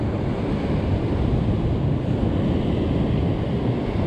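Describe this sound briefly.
Ocean surf washing against a rocky shoreline in a steady rush, with wind buffeting the microphone.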